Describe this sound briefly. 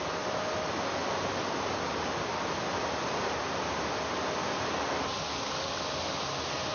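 Rushing water of the Rivelin River, a steady even noise.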